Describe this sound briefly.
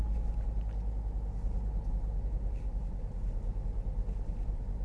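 Steady low rumble of a car's engine and tyres, heard from inside the cabin while driving slowly.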